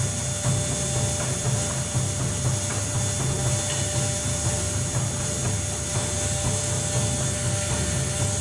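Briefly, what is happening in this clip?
Bench grinder running steadily while a forged steel arrowhead is ground against the wheel.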